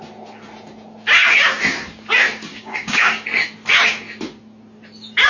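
A dog barking in sharp, high-pitched bursts, with several barks starting about a second in, as the dogs square off over a food bowl. A steady low hum runs underneath.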